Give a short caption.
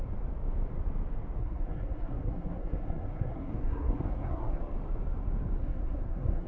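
Steady low rumble of a vehicle driving through city traffic.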